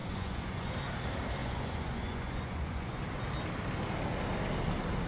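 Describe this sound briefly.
Dense city street traffic, mostly motorbikes and scooters mixed with cars, making a steady hum of engines and tyres.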